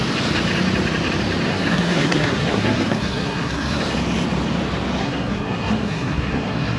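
Steady outdoor background noise with a faint, low engine-like hum running under it.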